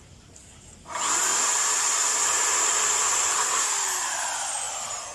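Corded electric hand drill boring into a wooden plank: the motor starts abruptly about half a second in and runs with a steady high whine, then winds down near the end, its pitch falling.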